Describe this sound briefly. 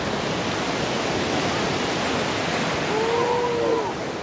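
Ocean surf breaking and washing through the shallows.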